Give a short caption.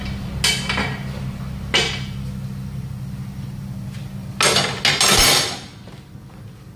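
Steel tyre lever clanking against the steel wheel rim and the tyre-changer as the tyre bead is levered off.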